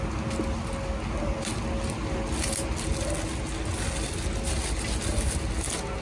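A white protective bag being stripped off a freshly picked guava by hand: light rustling with a few sharp crackles, the loudest about three seconds in.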